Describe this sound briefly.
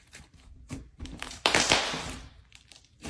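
Thick green slime being squeezed, stretched and pulled apart by hand, making crackling, tearing sounds.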